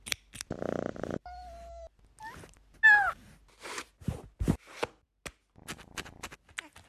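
A kitten purring briefly, then giving a short falling meow, with many sharp clicks and taps scattered through. A second meow starts near the end.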